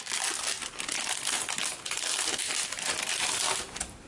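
Tissue-paper and clear plastic packaging crinkling and rustling as an order is unwrapped by hand, a dense, irregular run of small crackles.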